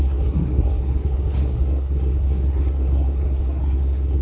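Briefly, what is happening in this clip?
KiHa 120 diesel railcar running along the line, heard from on board: a steady engine drone over the rumble of the wheels.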